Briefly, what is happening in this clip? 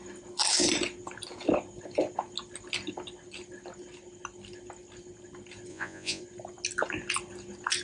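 Crisp fried pani puri shells being bitten and chewed close to the microphone: short crunches and wet squishing from the water-filled puris.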